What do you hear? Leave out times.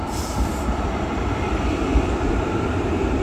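Oslo city tram rolling in on street rails, its low rumble and wheel noise growing louder as it pulls up close.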